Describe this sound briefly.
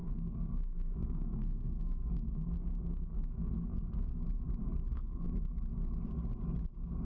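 Steady wind and rolling noise from a camera mounted on a moving vehicle travelling along pavement, with a constant low hum.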